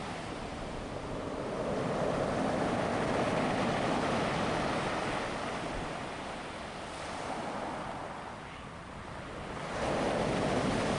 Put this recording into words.
At the beach, Sound of the waves, Near the waves, Zoom H2n MS+XY